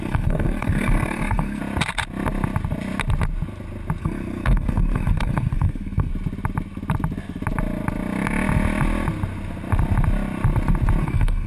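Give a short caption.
Dirt bike engine rising and falling in revs as it rides a rough trail, heard through a helmet-mounted camera, with frequent knocks and buffeting on the microphone.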